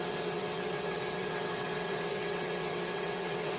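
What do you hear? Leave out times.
Steady hum of an electric motor running.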